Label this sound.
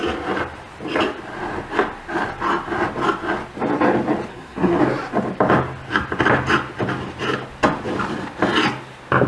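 scraping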